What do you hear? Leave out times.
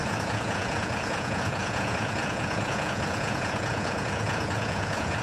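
Small diesel shunting locomotive's engine running steadily, heard close up from the locomotive.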